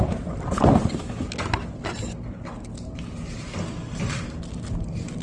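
Handling noises at a counter: one sharp knock about half a second in, then a few softer clicks and rustles as small items and a cardboard box are handled.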